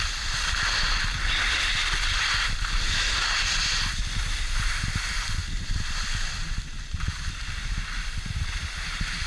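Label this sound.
snow sliding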